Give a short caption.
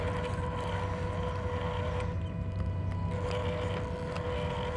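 Small electric motor and gears of a 1/12-scale RC rock crawler running steadily, with a constant high whine over a low rumble.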